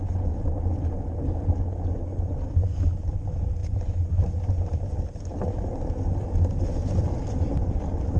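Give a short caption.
Steady rumble of wind buffeting the microphone while riding a mountain bike, with tyre noise and scattered short clicks and rattles from the bike.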